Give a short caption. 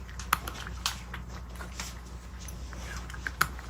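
A cat eating dry kibble mixed into wet food from a bowl: faint, irregular crunching and clicking as it chews.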